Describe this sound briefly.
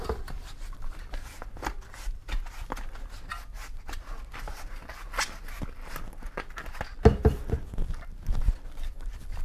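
Tubeless road bike tire being worked onto the rim by hand: the rubber bead rubs and scrapes against the rim, with irregular clicks and knocks as the tire and wheel are handled.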